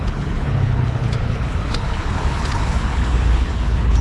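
City road traffic: cars passing with a steady rumble of engines and tyres.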